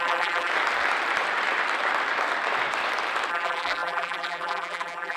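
An audience applauding, a dense patter of many hands clapping that fades away near the end.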